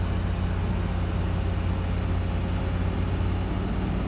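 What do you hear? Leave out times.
Heavy diesel earthmoving machinery, a Lonking CDM6225 crawler excavator with a motor grader beside it, running steadily under load.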